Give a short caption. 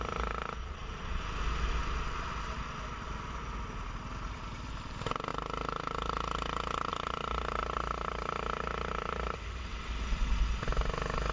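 Racing kart engine running hard, heard from the kart itself.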